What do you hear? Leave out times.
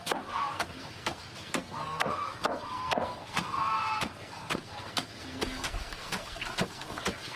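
Cleaver chopping a fresh bamboo shoot into small pieces, the blade knocking through onto a woven plastic sheet over concrete in a fast, uneven run of strokes, with a steady rushing hiss behind.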